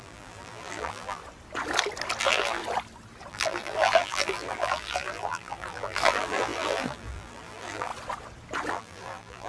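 Water splashing and dripping as a small plastic toy dolphin is dipped and swished in shallow lake water, in several uneven bursts.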